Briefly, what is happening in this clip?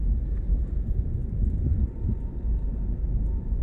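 Steady low rumble of a car heard from inside its cabin while it is being driven.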